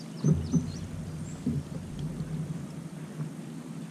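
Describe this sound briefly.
Low rumble of wind and water around a small fishing kayak, with the hull and gear giving a few light knocks.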